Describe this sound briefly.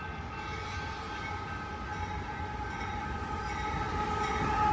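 BNSF freight locomotive's air horn sounding a long, steady chord as the train approaches the grade crossing.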